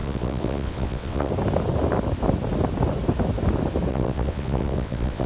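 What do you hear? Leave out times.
Ocean surf breaking and washing up over sand and rocks, with wind buffeting the microphone.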